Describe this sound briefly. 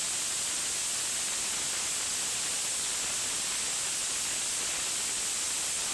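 Steady loud hiss of air rushing past a camera mounted under an aircraft's wing in flight. The hiss is strongest in the treble, with no engine note and no changes.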